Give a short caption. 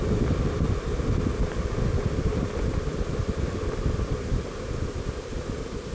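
Wind buffeting the microphone of a camera mounted on a Honda Gold Wing 1800 motorcycle at highway speed, a continuous rumbling rush that swells and eases, with the bike's flat-six engine and tyre drone underneath and a faint steady whine.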